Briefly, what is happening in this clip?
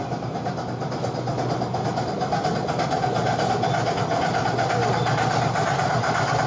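A 10¼-inch gauge miniature steam locomotive hauling a train of passenger carriages approaches and passes close by, growing steadily louder, with a fast, even beat of exhaust and wheels on the rails.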